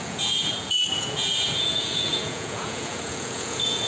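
Express train's coaches running past with a steady rumble, the wheels squealing high in bursts, and a single thump about a second in.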